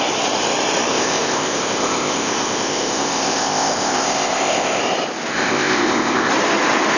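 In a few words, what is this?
balloon burner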